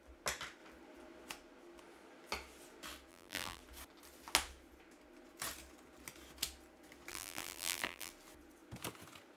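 A cardboard Priority Mail envelope being opened and handled, with irregular paper rustles, crinkles and sharp snaps.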